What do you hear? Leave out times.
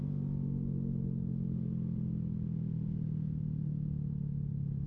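Motorcycle engine running steadily, its pitch sinking slowly as it eases off, over a low road rumble.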